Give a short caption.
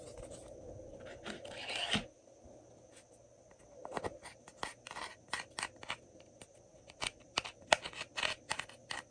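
Thin metal spatula scraping and picking makeup out of the small plastic pans of an eyeshadow and lip gloss palette.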